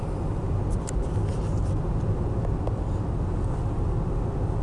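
Steady road and engine rumble heard inside the cabin of a 2006 Chevy HHR cruising at highway speed, with a light click about a second in.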